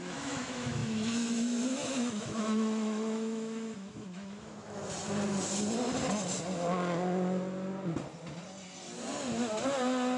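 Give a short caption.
Rally cars, among them Subaru Imprezas, driving through one after another at full throttle, engines revving high with pitch climbing and dropping at each gear change. Each car swells loud as it passes and fades before the next arrives.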